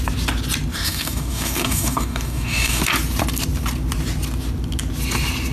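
Pages of a paper booklet being turned and handled: soft rustles and flicks, with one sharper page flick about three seconds in.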